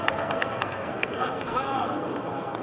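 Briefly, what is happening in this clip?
Football training-pitch sound.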